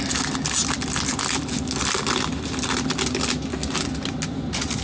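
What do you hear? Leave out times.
Foil wrapper of a Panini Prizm basketball card pack crinkling and tearing as it is ripped open by hand.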